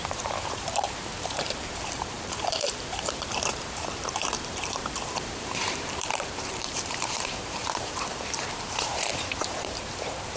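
Pit bull chewing a whole raw chicken: squishy chewing broken by irregular sharp crunches of the bones, the loudest about half a second in and just before two and a half seconds in.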